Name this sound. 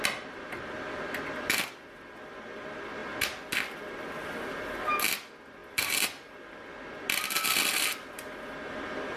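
welder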